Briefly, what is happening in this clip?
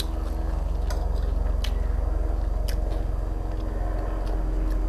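A steady low hum with even tones beneath it, slowly growing louder.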